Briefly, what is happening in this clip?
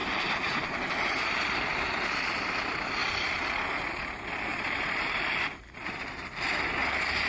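Large ground spinner firecracker (chakri) hissing loudly as it spins and sprays sparks on the ground.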